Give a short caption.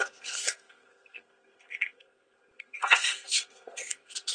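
Pages of a printed program book being turned by hand.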